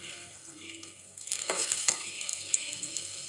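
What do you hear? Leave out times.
Oil sizzling under a besan-stuffed paratha frying on a tawa.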